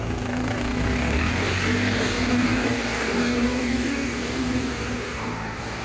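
Two diesel tractor engines, a John Deere 5039D and a New Holland 3630, running hard under heavy load as they pull against each other in a tug-of-war. The engine note climbs about one and a half seconds in, then holds steady.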